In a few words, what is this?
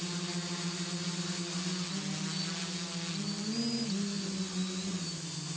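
quadcopter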